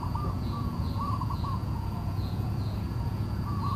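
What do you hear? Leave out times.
Birds calling.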